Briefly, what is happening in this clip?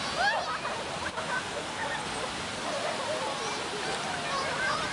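Steady rush of running water in a shallow park fountain pool, with children splashing as they wade and scattered distant children's shouts and voices over it.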